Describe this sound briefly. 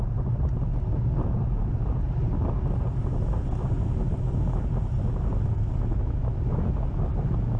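Wind rumbling on the microphone of a camera mounted on a moving road bicycle. The noise is loud and steady, sitting mostly in the low range.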